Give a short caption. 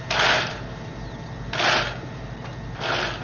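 Massed drill recruits stamping their boots and slapping their shovels in unison during a silent drill with no words of command.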